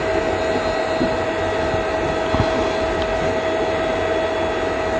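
Steady background hum and hiss with a faint, steady whining tone and no distinct events.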